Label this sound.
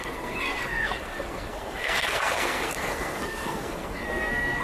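ocean waves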